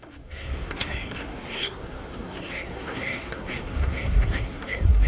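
Irregular light scraping and rubbing from gloved hands working a small metal part, with a low wind rumble on the microphone that grows stronger near the end.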